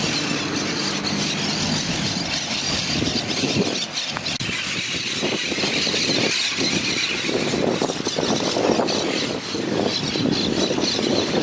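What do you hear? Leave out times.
Outdoor ambience of many birds calling in the trees, with road traffic behind.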